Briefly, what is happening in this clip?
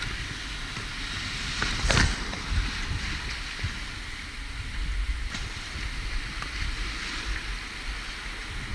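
Whitewater rapids rushing and splashing around a kayak, close to a boat-mounted camera, with a heavy low rumble of water and wind buffeting the microphone and scattered splashes.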